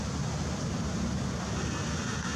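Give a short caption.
Steady low outdoor background rumble, with a few brief faint higher sounds now and then.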